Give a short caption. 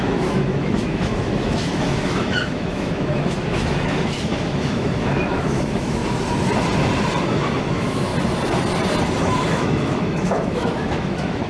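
Container wagons of a freight train rolling past close by, their wheels clattering steadily over the rail joints, with a few brief squeals.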